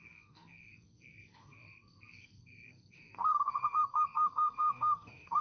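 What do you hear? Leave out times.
Zebra dove (perkutut) cooing in a series of short, rapidly pulsed phrases.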